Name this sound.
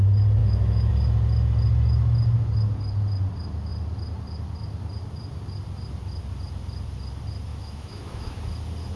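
cricket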